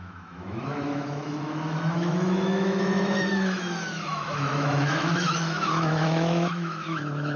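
Mercedes CLK 230 Kompressor's supercharged four-cylinder engine revving hard as the car drifts, with tyres squealing. The revs climb about half a second in, then dip briefly in the middle and again near the end.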